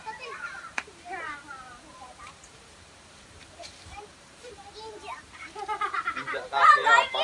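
Young children's voices calling and chattering while they play, with a louder, high-pitched shout near the end.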